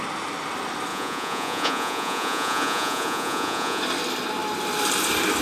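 Street traffic: a heating-oil tank truck drives past with steady engine and tyre noise, and the noise grows louder from about four and a half seconds in as another truck approaches. There is a single short click about one and a half seconds in.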